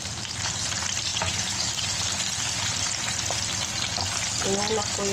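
Sliced garlic sizzling in hot oil in a frying pan: a steady, dense crackle of fine pops.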